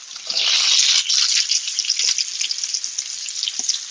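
Sliced sweet peppers hit a pan of hot oil with garlic and prosciutto. A loud sizzle surges about half a second in and lasts under a second, then settles to a steady crackling sizzle.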